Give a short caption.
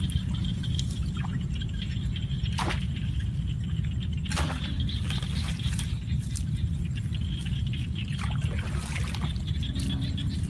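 Scattered splashes and knocks of someone working in shallow muddy water, over a steady low rumble and a faint steady high hum.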